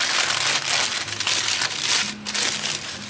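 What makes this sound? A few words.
paper wrapping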